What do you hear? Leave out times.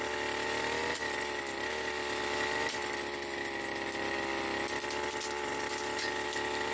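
Firman FGB389 backpack brush cutter's engine running at high revs while its blade cuts through brush and saplings, with frequent sharp clicks and cracks as the blade hits woody stems.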